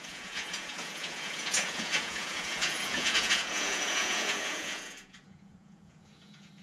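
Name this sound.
spray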